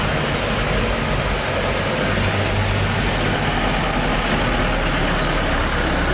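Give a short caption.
Rainy street ambience: a steady hiss of rain and traffic on the wet road, over a low vehicle engine hum.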